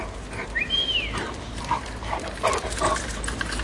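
A dog giving one short, high whine that rises and then falls, about a second in, over a low steady background rumble.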